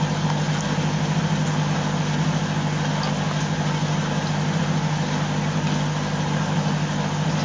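Steady low mechanical hum with an even hiss above it, unchanging throughout.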